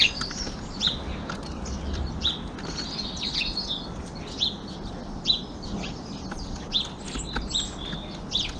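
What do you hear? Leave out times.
Small songbirds chirping in the background.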